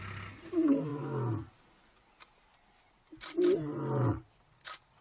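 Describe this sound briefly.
Male African lion roaring to call another lion.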